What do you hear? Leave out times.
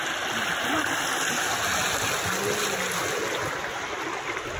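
River water rushing and splashing along the side of a small boat as it runs a fast, shallow rapid.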